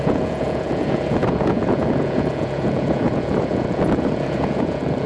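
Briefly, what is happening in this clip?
Honda PCX scooter's single-cylinder engine running steadily while riding along a street.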